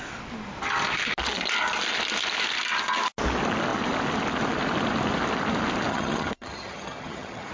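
Snails simmering in broth in a large wok over a wood fire: a loud crackling spell about half a second in, then a steady bubbling hiss that breaks off abruptly, leaving a quieter hiss.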